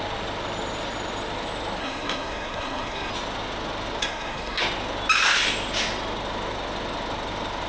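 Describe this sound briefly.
1996 Nova Bus RTS-06 transit bus with its Detroit Diesel Series 50 engine running steadily. Several short sharp hisses and squeaks break in.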